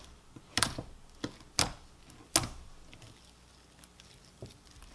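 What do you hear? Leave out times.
Thick clear slime being stretched, folded and pressed by hand, giving off irregular sharp clicks and pops, some in quick pairs.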